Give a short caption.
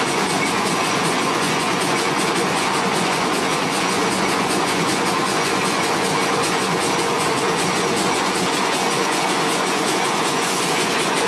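Climax geared steam locomotive No 6 running along the track, heard close up from its front end: a loud, steady, dense clatter of running gear and wheels on rail.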